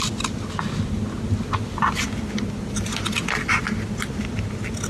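Scissors cutting through fabric: faint, short snips at irregular intervals.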